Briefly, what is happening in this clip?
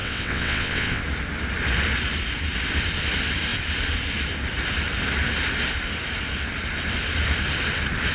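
Motorcycle riding at steady speed: continuous wind and road noise with a low rumble underneath, swelling and easing a little as the bike follows the bends.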